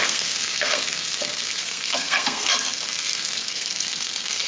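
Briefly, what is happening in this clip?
Diced potatoes and scrambled eggs with ham sizzling as they fry, with a metal spatula scraping and tapping against the pans as the potatoes are turned.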